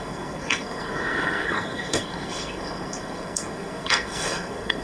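Irregular small sharp clicks, about six: a diamond painting drill pen tapping round resin drills down onto the canvas and picking them from the plastic tray.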